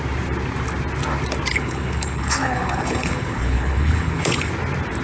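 Silicone spatula stirring potato broth in a pot, with a few sharp knocks of the spatula against the pot over a low steady hum.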